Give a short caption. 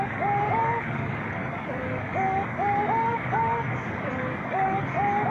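Doves cooing: short notes in loose groups of two or three, each group stepping up in pitch, repeated at uneven intervals.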